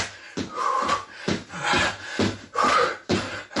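Trainer-shod feet landing again and again on a wooden floor during star jumps (jumping jacks), about two landings a second, with hard breathing between.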